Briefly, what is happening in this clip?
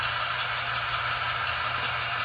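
Zimo sound decoder in a Roco model of a DSB class My diesel locomotive playing a diesel engine running sound through the model's small loudspeaker.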